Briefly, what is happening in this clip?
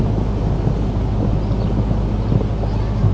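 Steady low background rumble of an outdoor venue, with a low hum running under it and no distinct event.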